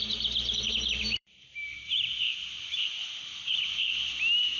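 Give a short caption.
Many birds chirping and warbling in a dense chorus of short calls, likely a nature ambience track.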